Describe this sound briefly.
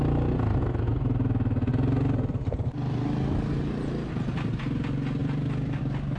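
ATV engine running, the throttle opened and eased a few times so its pitch and level shift and dip briefly.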